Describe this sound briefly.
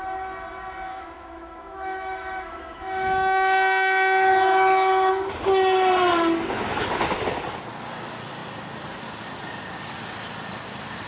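WAP-1 electric locomotive sounding its horn in several blasts as it approaches, the last long blast dropping in pitch as it passes. The locomotive rushes by loudly, and the running noise of the passenger coaches follows and slowly fades.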